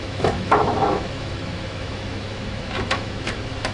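Sheet-metal body panel of a Steyr 1500A being positioned by hand: a metallic knock and short ringing rattle about half a second in, then a few light taps later on, over a steady fan-like workshop hum.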